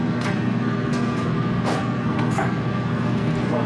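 Microwave oven running with a steady electrical hum while it cooks, with a few light clicks and knocks of kitchen utensils on the counter.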